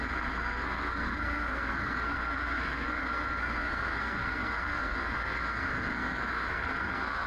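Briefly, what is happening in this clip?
Model train running along its track.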